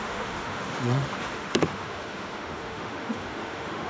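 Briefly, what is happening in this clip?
River water rushing steadily over rocks, with a few short, dull low thumps now and then.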